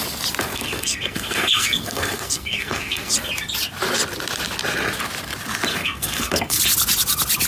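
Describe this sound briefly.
Hands rustling and shifting the shredded-paper and feather bedding of a cardboard budgie nest box.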